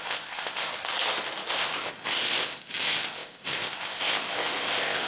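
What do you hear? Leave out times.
Clear plastic packaging crinkling as it is handled.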